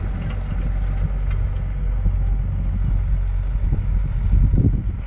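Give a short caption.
Wind buffeting the microphone over the steady low drone of a Massey Ferguson tractor engine working the field.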